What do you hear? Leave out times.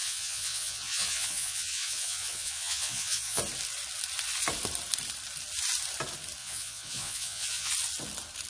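Stuffed eggplant slices sizzling as they fry in oil in a wok, with a few sharp knocks of a utensil against the pan as the pieces are turned.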